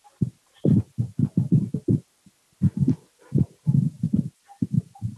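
Pen or stylus tapping on a writing tablet during handwriting: an irregular run of short, soft, low knocks, with a brief pause about halfway through.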